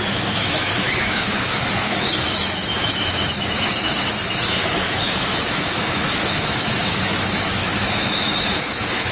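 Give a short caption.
Songbirds singing at dawn.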